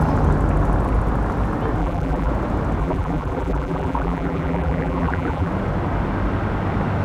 Berlin: Vermessungspunkt Friedel- / Pflügerstraße - Klangvermessung Kreuzkölln ::: 06.12.2011 ::: 15:56
Berlin, Germany, 6 December 2011, 15:56